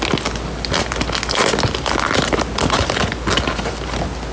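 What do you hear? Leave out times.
Foil wrapper of a Panini Select baseball card pack crinkling and tearing in irregular bursts as it is ripped open by hand.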